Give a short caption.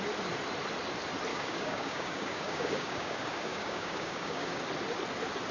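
A creek flowing, an even rushing of water.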